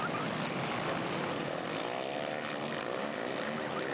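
Several racing quad bikes running flat out on sand in a dense pack, their engines making a loud, continuous buzz. About two seconds in, individual engine notes rise and fall as machines go past.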